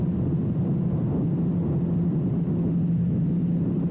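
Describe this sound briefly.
2006 Suzuki GSX-R1000's inline-four engine through a full carbon/titanium Yoshimura exhaust, running at a steady speed with an even, constant note.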